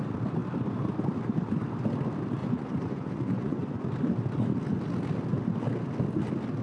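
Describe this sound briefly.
Steady wind rush and road noise from riding a 2015 Honda PCX150 scooter at highway speed, heard at the rider with wind buffeting the microphone.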